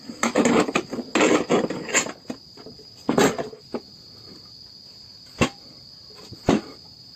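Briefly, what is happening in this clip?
Wooden boards and a steel bar clamp being handled: irregular knocks, clacks and scraping in several bursts, over a steady high insect drone.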